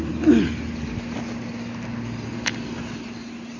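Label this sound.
RC car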